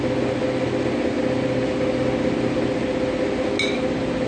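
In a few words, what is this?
spoon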